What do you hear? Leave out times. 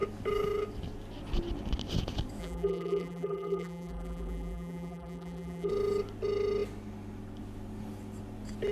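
Ringback tone of an outgoing phone call.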